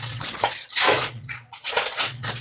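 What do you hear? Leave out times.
Hockey card packs being torn open and the cards handled.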